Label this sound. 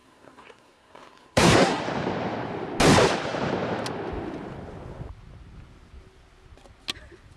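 shotgun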